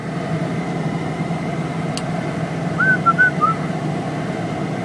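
A vehicle driving, heard from inside the cabin: a steady engine hum and road noise. About halfway through, a few short high chirps are heard.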